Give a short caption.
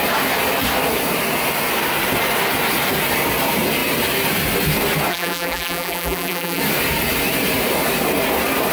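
Dog-grooming high-velocity dryer blowing air through its hose and nozzle over a small dog's coat: a steady, loud rushing hiss.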